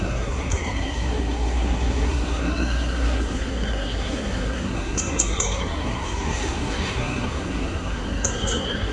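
Emergency vehicle siren sounding a slow wail, its pitch falling and rising in long sweeps of several seconds each.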